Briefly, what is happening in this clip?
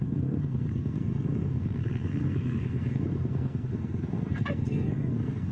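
Trail motorcycle engines running close by.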